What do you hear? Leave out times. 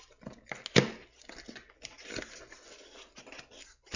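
A utility knife slitting the packing tape on a small cardboard box, with scraping and several sharp clicks.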